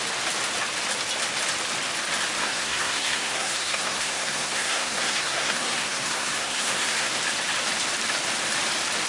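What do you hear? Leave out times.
Hail and rain falling steadily, an even, dense hiss of the storm.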